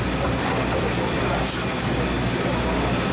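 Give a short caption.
Steady low rumble of a head boat's engine running, with indistinct voices on deck.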